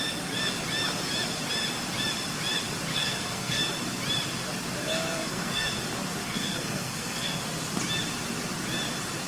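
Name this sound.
bird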